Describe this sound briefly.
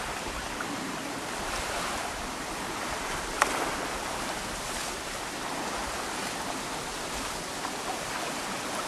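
Sea waves washing on the shore, a steady rush that swells and eases in irregular surges.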